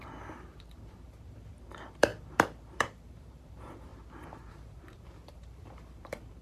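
Hands moving while someone signs in sign language, with three sharp slaps in quick succession a little over one and a half seconds in and a smaller tap near the end, against faint rustling.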